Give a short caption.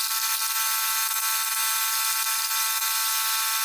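Kubota compact tractor engine idling steadily while metal clicks and clanks come from the subsoiler being pinned to the three-point hitch.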